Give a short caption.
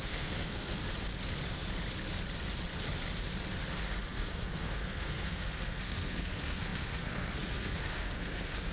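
Steady, loud rumble of wind, road and engine noise inside a 1957 Chrysler Windsor cruising at speed.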